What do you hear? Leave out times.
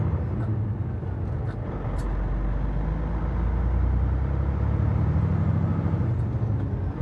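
Heavy truck's diesel engine idling steadily.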